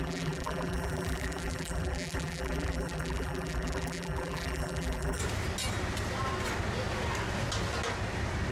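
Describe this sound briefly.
Steady low rumble of a busy kitchen with a gas burner on high flame, broken by scattered sharp clacks as lobster shells knock against a stainless steel pan and the stockpot while the lobsters are dropped into boiling water.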